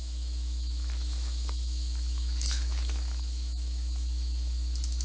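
Steady hiss of AM static with a low hum, from an RTL-SDR receiver in AM mode tuned across empty CB channels, the sign that no one is transmitting there. A brief crackle comes about two and a half seconds in, and there are a few faint clicks.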